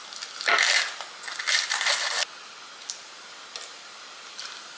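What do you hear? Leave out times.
A hallabong citrus being cut with a small knife and its thick peel torn off by hand, the segments pulled apart, heard as scattered short tearing and rustling sounds.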